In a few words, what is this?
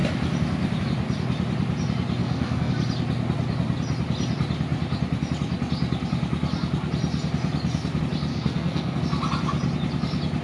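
duckling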